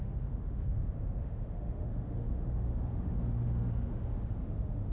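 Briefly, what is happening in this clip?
Outdoor city ambience: a steady low rumble from the street and open air.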